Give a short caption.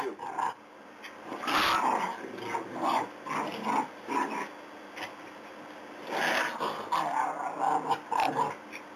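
Dogs growling and barking in repeated bursts during rough play over a stuffed toy.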